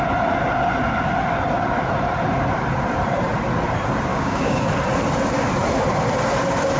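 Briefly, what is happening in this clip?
Tsukuba Express TX-1000 series electric train running, heard from inside the car: a steady rumble of wheels on rail under a motor and inverter whine that slowly rises in pitch.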